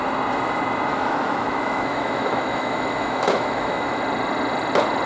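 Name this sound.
room tone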